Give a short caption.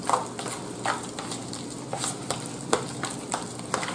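A fork stirring and mashing potato salad in a plastic container.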